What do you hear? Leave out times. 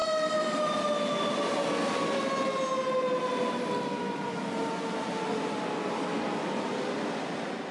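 Fire engine leaving the station.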